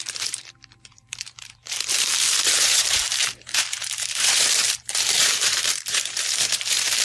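Thin clear plastic packaging bag crinkling as hands smooth and shift it across a table. The crinkling starts about one and a half seconds in, with louder crackles around the middle.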